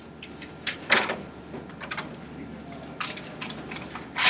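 Scattered small clicks and knocks, with a louder knock about a second in and another near the end.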